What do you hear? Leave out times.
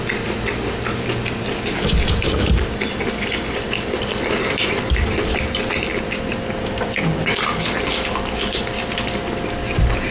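Close-up chewing and biting of breaded chicken nuggets, with many small wet clicks and crackles of eating and light taps on a plate.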